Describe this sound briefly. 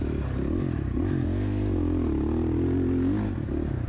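KTM 450SXF four-stroke single-cylinder dirt bike engine running hard on a motocross track, revving up and falling back over and over as the throttle is opened and closed.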